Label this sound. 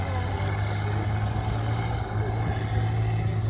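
truck engine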